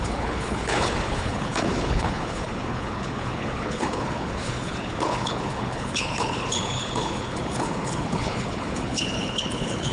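Tennis rally on a hard court: sharp pops of the ball off rackets and the court, coming irregularly about a second apart. Several short high squeaks of tennis shoes on the court surface come in the second half.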